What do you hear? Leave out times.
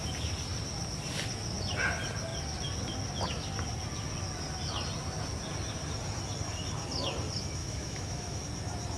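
Outdoor ambience: a steady high-pitched insect trill.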